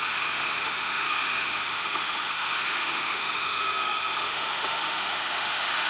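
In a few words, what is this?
chainsaw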